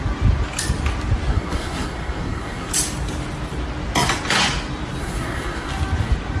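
Scissors snipping through craft paper, with a few crisp paper sounds; just under four and a half seconds in, the metal scissors are put down on the table with a sharp clack, the loudest sound.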